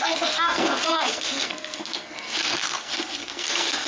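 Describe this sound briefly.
Wrapping paper and tissue paper rustling, crinkling and tearing as a present is unwrapped.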